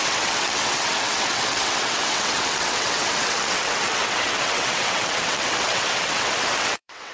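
Mountain stream rushing loudly over a rocky cascade, heard close up as a steady roar of whitewater. About six and a half seconds in it cuts off abruptly, giving way to a quieter hiss.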